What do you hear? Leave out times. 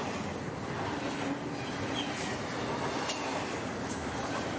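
Union Pacific freight train's cars rolling past steadily, wheels clicking over the rail joints, with a few brief squeals from the wheels.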